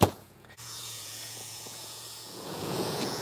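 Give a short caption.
Stiff fabric of a rolled inflatable boat rustling as it is unrolled.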